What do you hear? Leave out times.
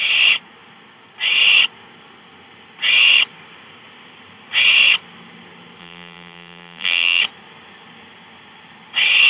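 Barn owl nestlings giving their rasping hiss.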